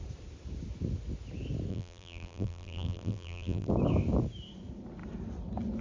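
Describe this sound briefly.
A hiker's footsteps over a rocky outcrop: irregular boot steps and scuffs on rock.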